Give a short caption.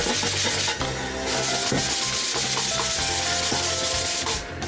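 A cloth rubbing over the painted top cover of a Sony mini component system in quick repeated strokes, working polish into worn black paint.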